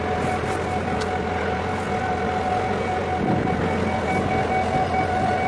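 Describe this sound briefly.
Steady mechanical hum of ship engines with a constant whine, over wind and water noise.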